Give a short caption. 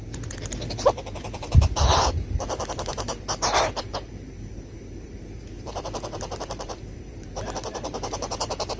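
Southern red-billed hornbills calling in bouts of rapid clucks, three runs in all.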